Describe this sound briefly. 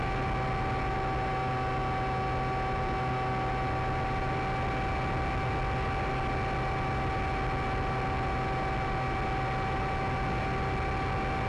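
Electric motor and propeller of a Parkzone Icon RC seaplane, recorded from on board in flight: a loud, steady whine of several fixed tones over a rush of air noise.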